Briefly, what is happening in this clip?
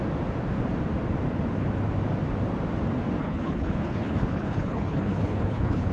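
Steady rushing noise of breaking surf and wind buffeting the microphone.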